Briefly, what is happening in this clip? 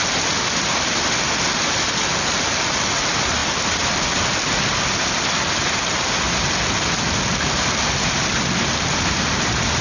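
Steady rain hissing.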